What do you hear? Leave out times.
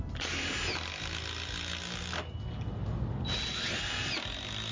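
DeWalt 20-volt cordless driver driving lag bolts through a metal E-track rail into a wooden trailer deck.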